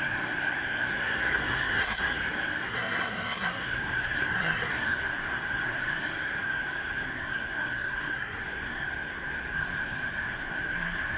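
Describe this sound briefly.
Busy city street traffic heard from a moving bicycle, with a steady high whine underneath.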